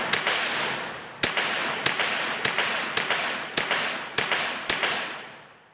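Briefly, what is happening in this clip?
Semi-automatic .22 LR rifle shots, a Baikal MP161-K.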